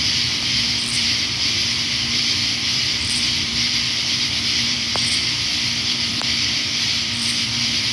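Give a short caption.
Steady high hiss of a night insect chorus.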